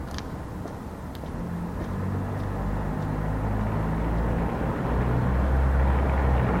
Berlin: Vermessungspunkt Friedel- / Pflügerstraße - Klangvermessung Kreuzkölln ::: 22.02.2013 ::: 02:54